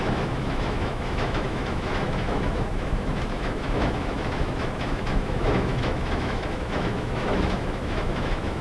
Soundscapes > Indoors
Ambient recording with rain. While recording I stand in the middle of the room and the microphone points on the closes window. Ambience of rain and room tone. Zoom F3 Rode NTG 5
roomtone, rain